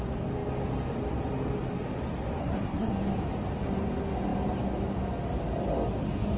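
Wind blowing, a steady low rumble of wind buffeting the microphone, with a faint hum underneath.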